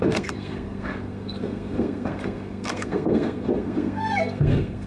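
Irregular thumps and knocks on a wooden stage as a performer moves off behind folding screens, about five in all and spread unevenly, over a steady low hum.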